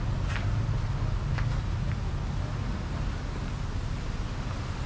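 Roadside traffic: a steady low rumble of vehicle engines, with a few brief sharp ticks in the first two seconds.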